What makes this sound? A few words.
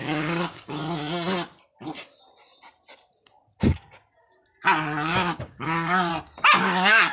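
dog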